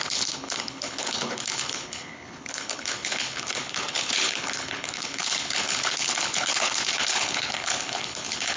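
Clear plastic wrapping crinkling and crackling as it is handled and pulled off a small jewellery box, in quick irregular crackles with a brief lull about two seconds in.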